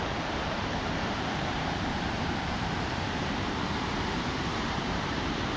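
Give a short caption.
Kootenai Falls on the Kootenai River rushing, a steady, unbroken noise of falling and churning water.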